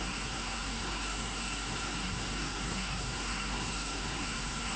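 Steady hum and hiss of running workshop machinery, with a few faint steady tones and no distinct knocks or clicks.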